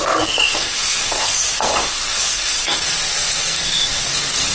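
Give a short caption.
Diced onion frying in hot oil in a pan: a steady sizzle with small crackles, and now and then the short scrape of a spatula stirring it.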